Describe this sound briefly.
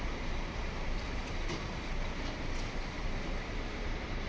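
Steady running noise of buses idling in a depot lot.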